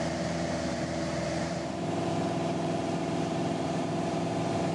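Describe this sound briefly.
Piper Archer II's four-cylinder Lycoming engine and propeller droning steadily in flight, heard from inside the cabin.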